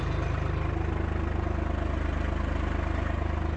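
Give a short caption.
Hattat 240S tractor's diesel engine running steadily as the tractor is driven over rough grass, heard close up from the driver's seat.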